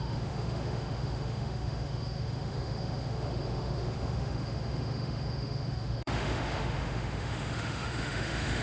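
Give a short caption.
A steady low rumble with a faint high steady whine.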